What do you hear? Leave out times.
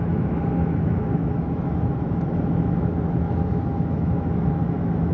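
Cabin noise of a Bombardier Q400 turboprop on final approach: the steady drone of its Pratt & Whitney PW150A engines and propellers, heard inside the cabin beside the propeller, with a low steady hum and a higher steady tone over an even rush of air.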